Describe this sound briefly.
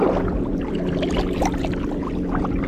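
Kayak paddle strokes: the double-bladed paddle dipping and pulling through lake water with irregular splashes and drips, over a steady low hum.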